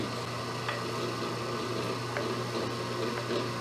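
Electric meat grinder's motor running steadily while its auger pushes the seasoned meat through a stuffing tube into a salami casing, with a few faint clicks.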